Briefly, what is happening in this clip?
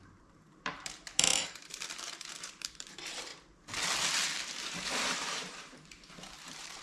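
Honeycomb kraft-paper packing crinkling and rustling as it is pulled apart by hand.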